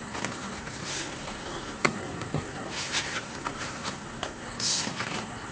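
Tarot cards being picked up, turned around and laid back down on a table: faint, brief swishes of card sliding and a few light taps of card against the tabletop.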